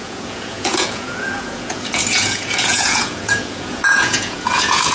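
Water poured from a steel bowl into a steel pot of whisked curd, splashing with a short rising pitch as it fills. A sharp clink about four seconds in as the steel bowl is set down on the stone counter.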